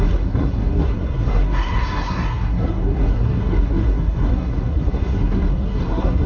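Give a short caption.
Elevated subway train running on the steel structure overhead: a loud, steady rumble and rattle.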